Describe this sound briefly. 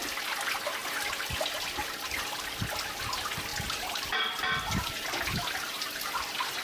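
Water trickling and splashing steadily from a small decorative waterfall into a pool.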